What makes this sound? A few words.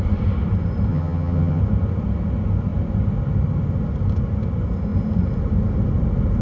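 car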